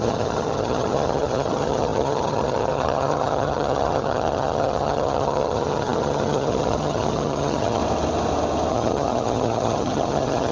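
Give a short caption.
1966 Dodge A100's engine running steadily just after a cold start, having sat unused for a while.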